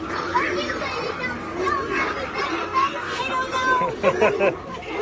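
A group of children's voices chattering and calling out over one another, with a laugh a little past three and a half seconds in.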